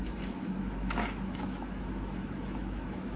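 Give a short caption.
Fingers mixing rice and curry on a stainless steel plate: soft wet squishes and a few faint clicks over a steady low background hum and hiss.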